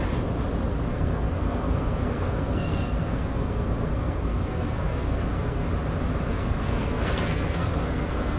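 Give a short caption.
City street ambience.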